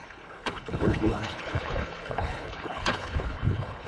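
Wind rumbling on the microphone with scattered small knocks and clicks from a landing net and a freshly caught bass being handled in a boat, one sharp click about three seconds in.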